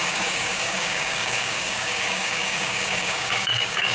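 Chopped vegetables sizzling steadily in hot oil in a kadhai as green onions go in and are stirred. A wooden spatula knocks against the pan a few times near the end.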